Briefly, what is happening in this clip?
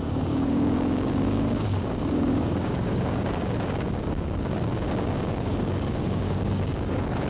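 Harley-Davidson Night Train's V-twin engine, bored out to 103 cubic inches with a Stage II big bore kit, running under way, with heavy wind noise on the microphone.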